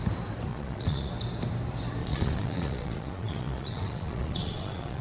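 Basketball game sounds on a hardwood gym court: a ball bouncing on the floor and several short, high sneaker squeaks.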